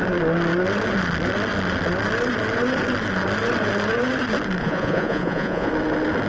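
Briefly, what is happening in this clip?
Ford Sierra Cosworth's turbocharged Cosworth YB four-cylinder engine, heard from inside the cabin. Its revs rise and fall several times as the driver works the gears.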